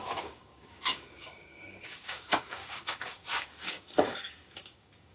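Scattered light clicks and knocks, irregularly spaced, as the casing and parts of a CRT computer monitor are handled and worked apart.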